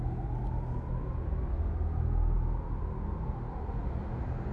Brussels, Rue de Lausanne in a tube, kind of 20 cm diameter from a construction site.